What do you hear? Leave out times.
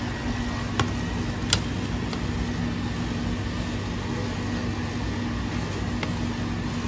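Steady hum of running kitchen machinery.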